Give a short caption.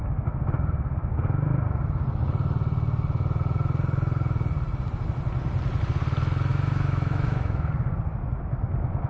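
Motorcycle running steadily while being ridden, under a heavy, uneven low rumble of wind on the microphone.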